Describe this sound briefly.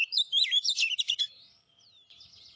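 Caged oriental magpie-robin singing.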